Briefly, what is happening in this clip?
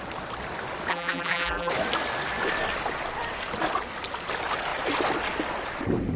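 Sea water splashing and lapping at the surface, with many small splashes.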